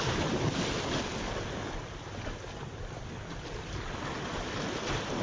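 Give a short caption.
Sea waves washing and wind buffeting the microphone.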